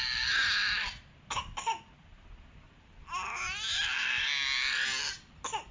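Baby boy screaming: two long, high-pitched, wavering shrieks, the second starting about three seconds in, with a few short yelps between them.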